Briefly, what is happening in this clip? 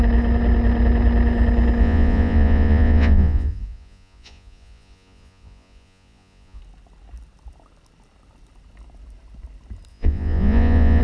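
Underwater scooter (diver propulsion vehicle) motor heard underwater.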